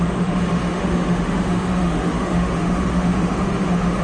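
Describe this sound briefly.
Steady hum of ship's engine-room machinery.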